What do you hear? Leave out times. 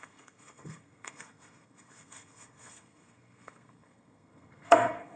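Steel tin-snip halves being handled and laid down on a table.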